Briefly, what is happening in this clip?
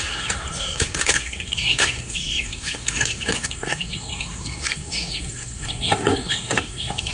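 Sharp, irregular cracks and taps as raw crabs are broken apart by hand on a wet wooden cutting board, with birds calling now and then in the background.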